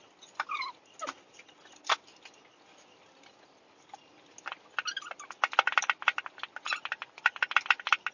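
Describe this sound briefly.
Handling noise from working on speaker-box wiring: scattered clicks, scrapes and a few short squeaky glides.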